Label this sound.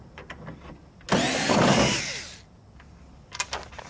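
cordless drill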